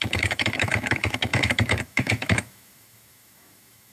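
Computer keyboard typing: a quick, steady run of key clicks that stops about two-thirds of the way in.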